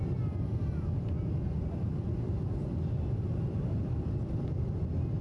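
Steady low rumble of a Boeing 777-300ER heard from inside the cabin as it descends on approach: engine and airflow noise from its GE90 engines.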